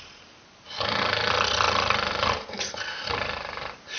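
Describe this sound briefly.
A man snoring in his sleep.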